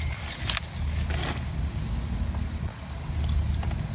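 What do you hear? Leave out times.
Steady high-pitched insect chorus, with a low rumble underneath and faint short chirps now and then.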